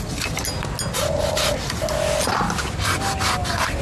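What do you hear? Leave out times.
A tomato being sliced on a bonti, a fixed upright curved blade, with quiet scattered cutting and scraping sounds and small clicks.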